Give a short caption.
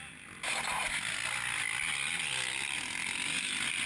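A KTM SX350F's single-cylinder four-stroke engine revving hard, its pitch rising and falling.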